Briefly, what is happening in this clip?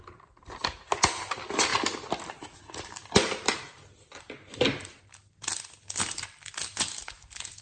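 Clear plastic piping bag crinkling and crackling as hands squeeze and knead the soft clay inside it.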